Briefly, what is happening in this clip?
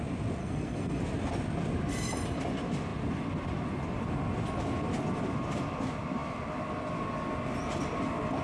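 A Renfe Cercanías electric commuter train rolls slowly past over pointwork, wheels clicking over the rail joints.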